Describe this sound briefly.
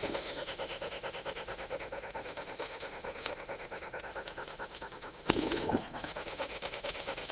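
Belgian Malinois panting rapidly, a dog tired out from a steep climb and resting. A few sharper knocks and rattles now and then, as a metal chain is handled.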